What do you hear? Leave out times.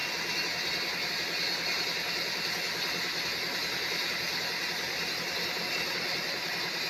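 Band sawmill running steadily, its blade cutting a teak log, with a constant motor hum under the sawing noise.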